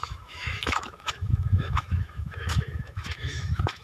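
Wind rumbling on the microphone of a hand-held camera, with footsteps on grassy ground at a walking pace.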